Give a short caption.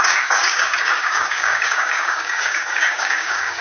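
Audience applauding.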